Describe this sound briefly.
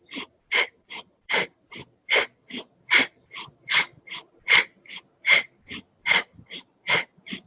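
Rapid, rhythmic breathing.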